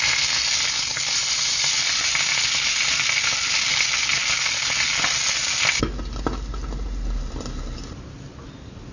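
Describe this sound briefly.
Fish pieces frying in oil on a ridged fish grill pan, a crackling, popping sizzle.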